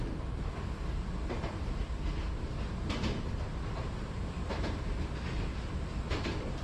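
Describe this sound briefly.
Fujikyuko Line electric train running along the track, heard from on board.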